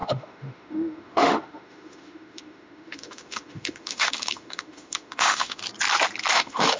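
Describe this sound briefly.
Plastic wrap and foil packs of a trading-card box being cut, torn and handled.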